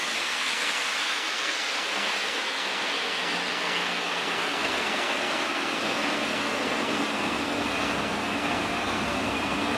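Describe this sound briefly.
ProCharged LSX 376-B15 V8 in a C6 Corvette making a wide-open-throttle pull on a chassis dyno: the engine runs at a steady low speed.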